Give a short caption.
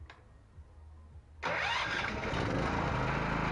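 A few light clicks.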